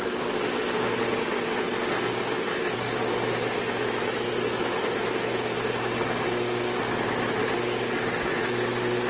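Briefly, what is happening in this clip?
Sebo Evolution 350 commercial upright vacuum cleaner running steadily on test, its motor and new brush roll giving a loud hum whose low part dips out and returns a few times. The owner says the brush roll still doesn't sound 100% right.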